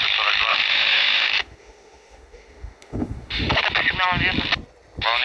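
Railway-band radio traffic from a Quansheng UV-K5 handheld's speaker: a hissy voice transmission cuts off with a short burst of noise, the squelch tail, about one and a half seconds in. After a pause another short transmission comes in and ends abruptly, and a third starts near the end.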